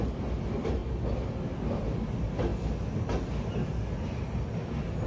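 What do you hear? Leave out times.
Indian Railways passenger coaches passing close by on the adjacent track over a railway bridge: a steady rumble of wheels on rail, with a few sharp clacks as the wheels cross rail joints.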